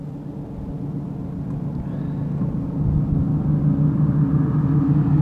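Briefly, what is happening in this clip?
A motor vehicle's engine droning low and growing steadily louder as it approaches.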